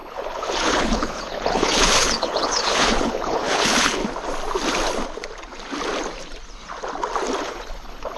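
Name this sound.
wading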